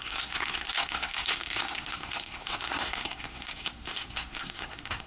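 Foil Pokémon booster pack wrapper being torn open and handled: a rapid, irregular crinkling crackle.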